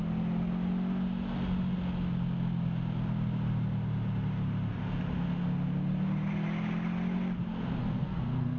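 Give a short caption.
2007 Subaru STi's turbocharged 2.5-litre flat-four engine through a Borla Hush exhaust, heard inside the cabin while being driven through corners.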